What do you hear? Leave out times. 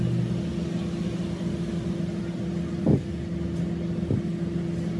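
A steady, low mechanical hum with a few light clicks and taps scattered through it.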